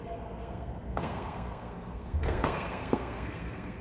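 Badminton rackets striking a shuttlecock during a rally: a few sharp hits about two and a half and three seconds in, then a louder one near the end, over the hall's echoing background.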